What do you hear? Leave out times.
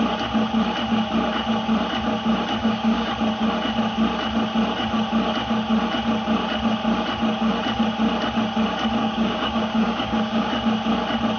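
High-pressure PCP air compressor running steadily with a hum and a fast, even pulsing from its pump strokes.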